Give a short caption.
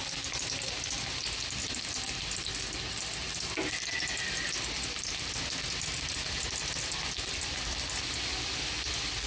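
Garlic and shallots sizzling in hot oil in a metal wok.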